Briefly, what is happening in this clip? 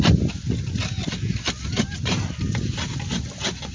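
A wooden-handled hand tool scraping and digging into hard, dry soil at a burrow opening, making a quick, irregular run of scrapes and knocks.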